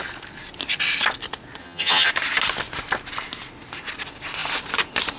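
Paper pages of a small notebook insert being turned by hand: a few short paper rustles, the loudest a little over one and a half seconds in.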